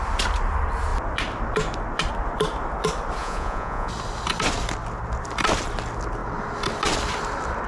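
Sharp strikes of a steel blade chopping into wood: a quick run of five about two a second, then a handful of spaced strikes.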